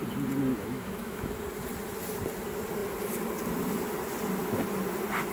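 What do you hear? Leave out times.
Honey bees buzzing around an opened hive: a steady drone with single bees flying past, their pitch rising and falling.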